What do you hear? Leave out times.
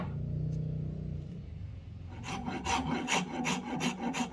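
Flat steel hand file stroking back and forth across a black and white ebony axe handle with a steady scraping rasp.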